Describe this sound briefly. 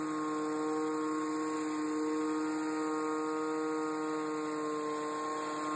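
Gas-engine pressure washer running steadily under load, with water hissing from the spinning surface cleaner on concrete.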